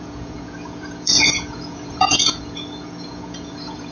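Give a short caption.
Metal fork clinking against a plate while food is scooped up: a few short sharp clinks.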